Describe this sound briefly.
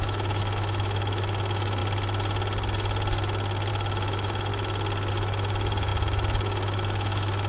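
Film projector running.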